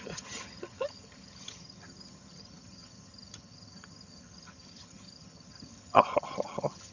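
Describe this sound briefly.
Puppies play-fighting.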